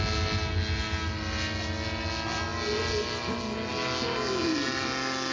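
Super Honey Badger radio-controlled aerobatic airplane flying overhead, its motor and propeller giving a steady buzzing drone that fades a little in the middle and grows louder again near the end.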